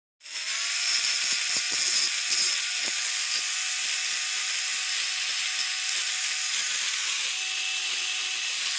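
Angle grinder running at speed, its abrasive disc grinding down a lead battery terminal post to resurface it: a steady whine over a harsh grinding hiss. It starts abruptly about half a second in.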